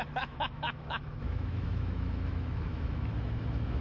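A pickup truck's engine pulling hard up a rocky off-road climb: a steady low rumble that comes in strongly about one and a half seconds in. Before it, a person gives five quick short voice bursts.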